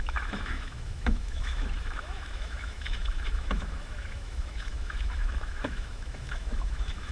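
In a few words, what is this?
canoe paddling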